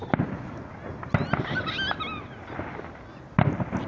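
Aerial fireworks shells bursting: about four sharp bangs, the loudest near the end.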